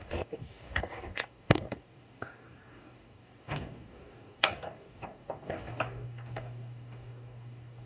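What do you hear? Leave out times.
Scattered clicks and knocks of things being handled in a kitchen as a handheld camera is moved about.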